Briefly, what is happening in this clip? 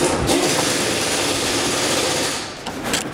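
A tool undoing the deep-set bolts of an air filter housing in an engine bay: long spells of steady mechanical noise broken by a few short clicks.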